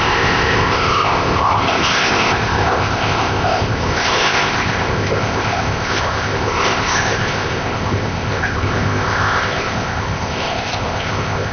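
Sea waves washing against rocks: a steady wash of water that swells every two to three seconds.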